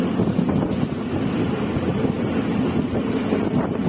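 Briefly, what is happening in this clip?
Passenger train running at speed, heard from an open coach doorway: a steady low rumble of the moving train with wind buffeting the microphone in irregular gusts.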